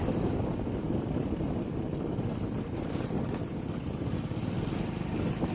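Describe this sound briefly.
Motorcycle engine running steadily while riding along a rough street, with road noise.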